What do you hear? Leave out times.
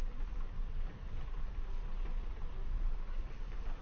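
Low, steady rumble of a car driving, engine and road noise.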